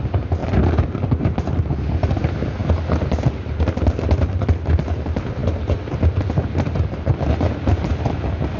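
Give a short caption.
Large aerial fireworks display: a dense, continuous barrage of shells bursting and crackling, many overlapping bangs with a deep low boom under them.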